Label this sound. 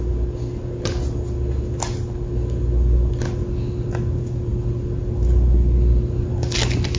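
drill pen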